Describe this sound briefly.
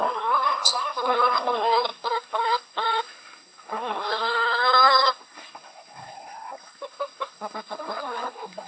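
A flock of hens clucking and calling to one another: a near-continuous run of short, bending clucks, with a few longer drawn-out calls mixed in.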